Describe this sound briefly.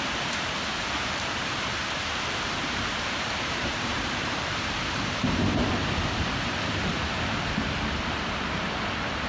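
Rain mixed with hail falling in a steady hiss.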